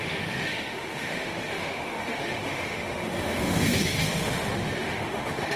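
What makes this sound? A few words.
train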